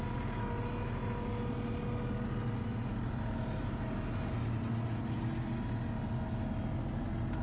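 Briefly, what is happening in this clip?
Compact track loader's diesel engine running steadily under load, heard from the operator's seat, as the bucket dumps and spreads sand.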